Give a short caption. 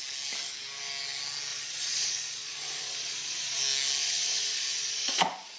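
Antweight spinner combat robot's small electric weapon motor whirring and grinding as the spinner strikes a plastic target.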